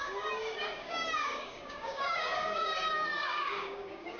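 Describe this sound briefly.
Young boys' voices shouting and calling out over one another, high-pitched and without a break.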